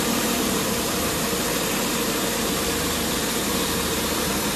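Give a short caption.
Pressure-washing rig's engine running steadily under an even hiss of spraying water.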